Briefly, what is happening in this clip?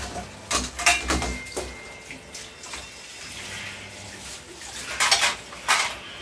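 Cutlery clinking and knocking against dishes, in scattered clusters of sharp clicks.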